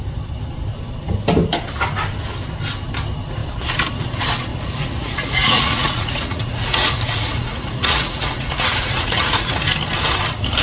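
Water boiling in a stainless steel pot, a steady hiss and bubbling, with a few knocks and clinks against the pot. It cuts off suddenly near the end.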